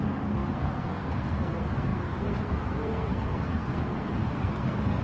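Steady outdoor street ambience: a low hum of distant traffic under an even rush of noise. Two short, low bird calls come about halfway through.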